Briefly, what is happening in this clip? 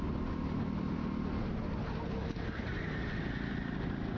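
Onboard sound of a Honda-powered go-kart in a race: its small four-stroke engine running hard and steady, its note easing off and picking up again a couple of times.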